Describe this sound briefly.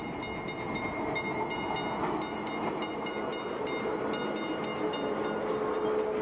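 Diesel locomotive approaching slowly, its engine growing louder.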